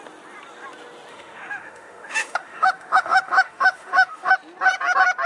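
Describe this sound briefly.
A flock of geese honking overhead.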